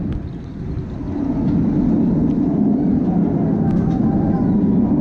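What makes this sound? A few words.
roller coaster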